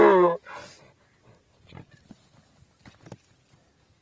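Donkey braying: the last drawn-out note of the bray falls in pitch and stops about half a second in, with a short fainter honk just after. Then only a few faint knocks.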